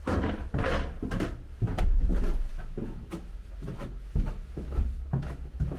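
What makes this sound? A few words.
footsteps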